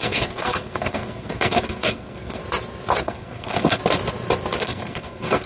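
Clear hard-plastic blister packaging being handled and prised open, with irregular crackles and clicks.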